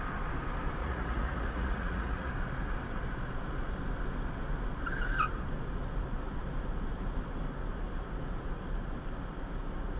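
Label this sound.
car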